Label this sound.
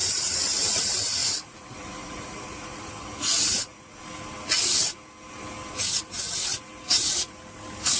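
disc sander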